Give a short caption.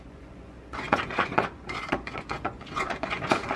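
Kitchen handling sounds: a few separate knocks and clicks as a yogurt tub, a bowl and a spoon are set down and handled.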